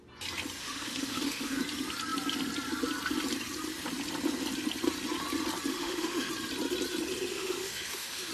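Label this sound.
faucet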